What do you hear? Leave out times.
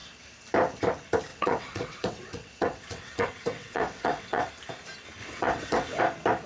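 Wet squelching knocks from pounded rice-field crabs being squeezed and mashed by hand with water in an earthenware mortar to draw out the crab juice.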